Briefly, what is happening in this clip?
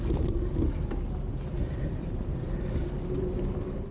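Wind buffeting the microphone of a handlebar-mounted action camera while riding a bicycle, over the low rumble of the tyres rolling on the road.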